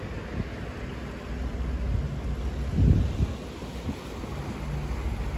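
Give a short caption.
Wind buffeting the microphone in gusts.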